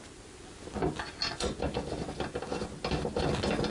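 Irregular clicks and light metal clinks of small screws and a steel TV wall-mount bracket being handled and fitted together, starting about a second in and coming thicker near the end.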